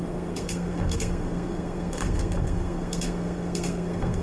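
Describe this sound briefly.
Irregular clicks from a computer mouse and keyboard, some in quick pairs, over a steady low electrical hum, as edges are selected and dissolved in Blender.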